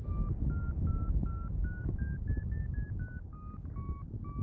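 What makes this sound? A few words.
variometer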